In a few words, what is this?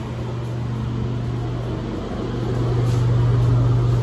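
ventilation fan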